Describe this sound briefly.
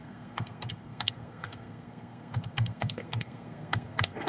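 Keys of a Texas Instruments TI-84 Plus Silver Edition graphing calculator pressed one after another, about a dozen faint, irregularly spaced plastic clicks as a number subtraction is keyed in.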